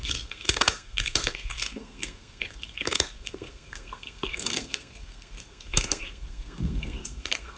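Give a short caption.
Cats chewing and crunching whole small fish close to the microphone, a fast irregular run of wet bites and crackling bone crunches.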